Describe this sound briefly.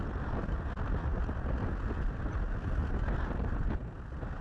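Wind and road noise from a moving VW Beetle, picked up by a small camera taped to the car's bonnet, so the wind buffets the microphone.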